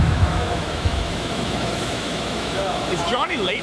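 Steady rushing noise of woodshop machinery and dust-collection blowers running.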